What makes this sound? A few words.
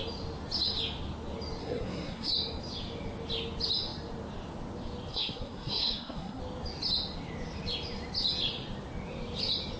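bird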